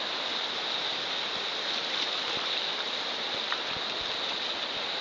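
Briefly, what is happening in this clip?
Fast-flowing river running steadily past the bank: an even, unbroken rush of water.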